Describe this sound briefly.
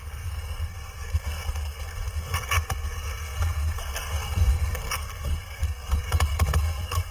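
Wind rumbling on a windsurf rig's mast-mounted action camera while the board sails, with water slapping and splashing against the rig.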